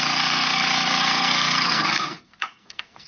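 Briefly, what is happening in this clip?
Unimat 1 toy lathe's small motor, set up as a drill press, running steadily with a whine while a drill bit bores into a softwood block.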